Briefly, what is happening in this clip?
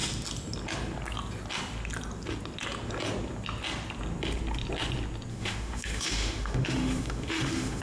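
Close-up wet chewing of rice and dal, with many short, sharp mouth smacks and clicks at an irregular pace.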